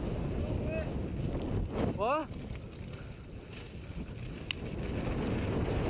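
Mountain bike descending a gravel downhill track, heard as a steady low rumble of wind on the helmet camera's microphone and tyres rolling over loose gravel. About two seconds in comes a brief shout, its pitch dropping and rising.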